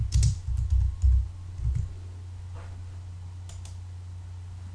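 A quick run of keystrokes, about seven clicks in the first two seconds, as a short text is typed. After that there is only a faint, steady low hum.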